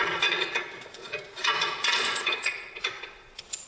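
Steel lifting chain clinking and rattling as its links are handled, in two bursts of metallic jingling, dying down near the end.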